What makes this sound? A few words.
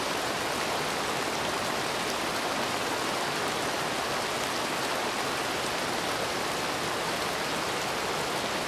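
rain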